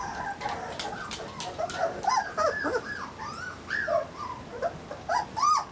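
Dogs whining and yipping in short high calls that rise and fall in pitch. The calls come louder and closer together toward the end.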